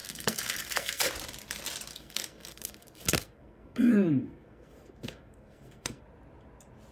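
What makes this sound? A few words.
card pack wrapper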